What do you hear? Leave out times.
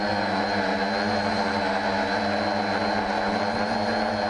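Homemade quadcopter's motors and propellers, heard from its on-board camera.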